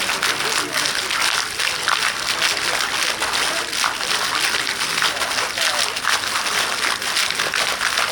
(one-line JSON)
{"title": "Łazienki Królewskie, Warszawa, Pologne - Fontanna Pałac na Wodzie", "date": "2013-08-18 18:26:00", "description": "Fontanna Pałac na Wodzie w Łazienki Królewskie, Warszawa", "latitude": "52.21", "longitude": "21.04", "altitude": "87", "timezone": "Europe/Warsaw"}